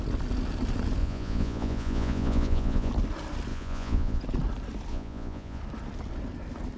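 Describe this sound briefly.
Mountain bike ride on a dirt trail.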